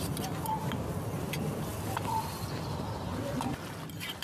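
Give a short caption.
A metal spatula scraping and clinking against a metal pan as pieces of sponge gourd and potato are stirred in spiced oil, over a steady frying sizzle. The clinks come irregularly and often.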